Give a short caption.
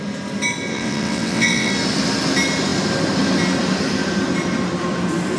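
Amtrak GE Genesis P42DC diesel locomotive pulling slowly past at close range.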